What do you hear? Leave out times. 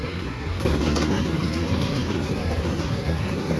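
Caterpillar Challenger tracked tractor's diesel engine running steadily while driving a grain auger that unloads a truck into a bin.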